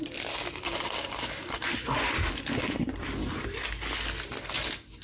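Plastic packaging crinkling and rustling as strip packets of diamond-painting drills are handled and unfolded over a plastic-covered canvas, with many quick crackles and a brief lull near the end.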